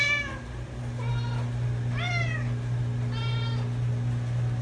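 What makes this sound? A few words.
cat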